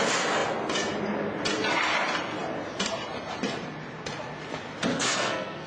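Concrete hollow-core wall panel extrusion machine running: a steady mechanical noise with irregular loud knocks and bangs, about one or two a second.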